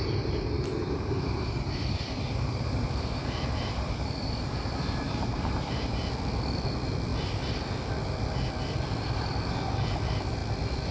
Soundscapes > Nature
A blend between nature and artificial industry. I used the sounds from my fish tank filter and a pond outside near the road. I included fade in and fade out effects to make the looping ease in. I also made the hum of the fish tank filter cater towards the left headphone channel. I wanted the sound to come off as uncanny and anxious. I am a beginner so it is probably not perfect but I hope you enjoy it anyways :)